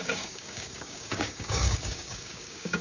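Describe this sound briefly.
Venison brats sizzling in a cast iron pan.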